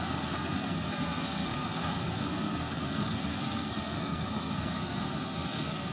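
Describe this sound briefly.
Yanmar AG600 rice combine harvester running steadily while cutting and threshing ripe paddy: a constant engine drone with a steady mechanical whine over it.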